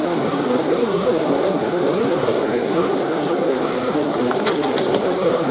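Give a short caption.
Steady rush of fast-flowing river water over rocks.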